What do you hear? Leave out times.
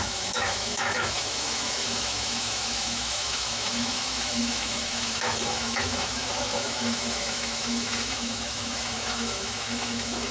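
Semolina golgappe (puris) deep-frying in hot oil in a kadhai: a steady sizzle. Occasional sharp taps and clinks break through as the wire skimmer turns the puris and lifts them out.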